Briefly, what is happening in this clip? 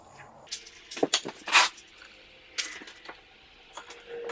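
Adhesive foam gun dispensing foam in several short hisses.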